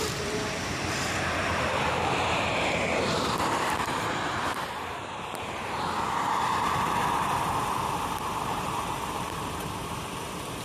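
Road traffic passing close by: two vehicles go past, the tyre and engine noise swelling and fading, the first about two and a half seconds in and the second about six and a half seconds in.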